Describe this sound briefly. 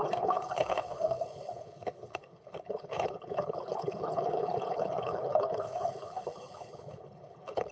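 Scuba diver's breathing through a regulator, recorded underwater: long runs of exhaled bubbles gurgling.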